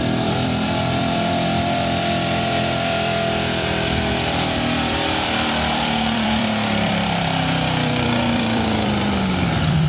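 Chevrolet pickup's 454 big-block V8 running hard under full load while dragging a pulling sled. From about five seconds in its pitch falls steadily as the engine bogs down under the sled's mounting drag, turning rougher near the end before cutting off.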